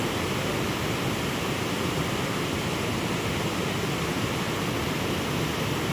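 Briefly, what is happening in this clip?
Reservoir water pouring over a dam's overflowing stepped spillway, a steady loud rush.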